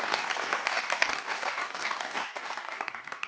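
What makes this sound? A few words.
applause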